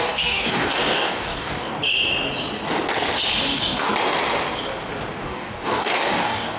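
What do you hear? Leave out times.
Squash rally: the ball smacking off racket strings and the front wall again and again, often two hits in quick succession, with sneakers squeaking on the wooden court floor between shots.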